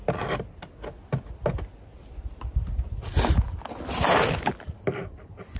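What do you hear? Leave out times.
Hand tool scraping and cutting at wood in irregular strokes.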